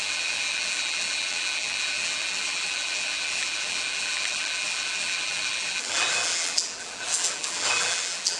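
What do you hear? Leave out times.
Electric letterpress printing press switched on and running.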